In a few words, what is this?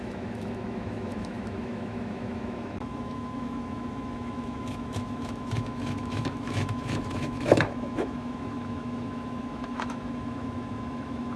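packaging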